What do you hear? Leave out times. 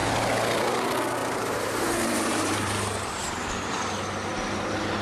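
Classic heavy trucks' diesel engines driving past one after another, loud, each rising and falling in pitch as it goes by, with horn toots among them.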